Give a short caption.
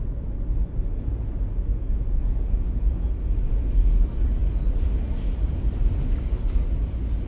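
New York City Q subway train running on the track, heard from inside the car as a loud, steady low rumble.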